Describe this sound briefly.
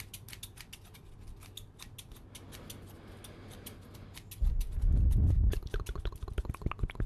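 Scissors snipping rapidly, close to the microphone, as many quick sharp clicks, mixed with hands rustling over the microphone.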